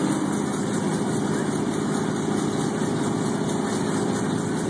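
Chevy pickup truck's engine idling steadily, with no revving.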